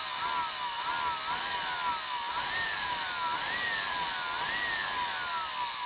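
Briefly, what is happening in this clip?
Vacuum cleaner's brushed universal motor, fed from a variac straight to its brushes, running with a rushing hiss and a whine that swings up and down in pitch several times as its speed changes.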